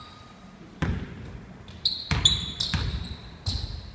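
A basketball bouncing four times on a hardwood gym floor, the thuds echoing in the hall, with short, high sneaker squeaks in between.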